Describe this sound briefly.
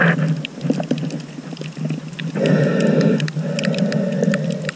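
Underwater sound on a shallow coral reef: a steady crackle of small sharp clicks.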